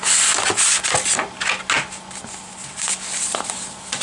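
Paper rustling from a paper envelope being opened and printed leaflets and a paper CD sleeve pulled out, with quick crisp clicks and crackles. The sound is busiest in the first two seconds, then comes in a few scattered touches.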